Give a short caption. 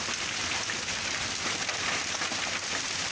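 Heavy rain mixed with hailstones falling on wet ground and puddles: a steady hiss with scattered sharp ticks as hailstones hit.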